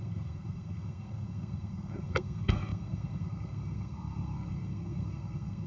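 Steady low rumble of background noise, with two brief sharp clicks close together about halfway through.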